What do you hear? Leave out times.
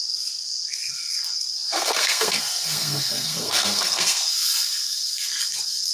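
Steady high-pitched drone of an insect chorus.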